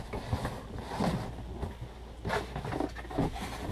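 Cardboard boxes being handled as the boxed RC car is lifted out of its shipping carton and set down. There are a handful of short cardboard scrapes and dull knocks, the loudest about a second in.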